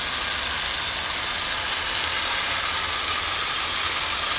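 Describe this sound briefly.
Lionel postwar O gauge 2026 prairie 2-6-2 toy steam locomotive and its sheet-metal passenger cars running on three-rail track: a steady rumble of metal wheels on the rails with an electric motor hum.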